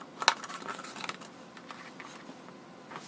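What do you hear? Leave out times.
A plastic PET bottle being handled and cut, giving scattered crackles and clicks.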